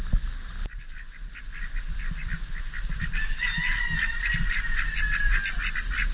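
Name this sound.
duck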